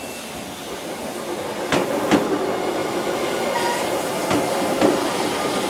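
Tobu 100 series Spacia electric train rolling into the platform and past at close range, its running noise growing louder. Its wheels give several sharp clacks over the rail joints.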